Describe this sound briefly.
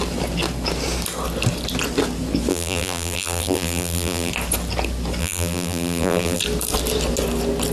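Close-miked chewing and biting of crispy fried chicken wings, with irregular crunches and wet mouth clicks throughout.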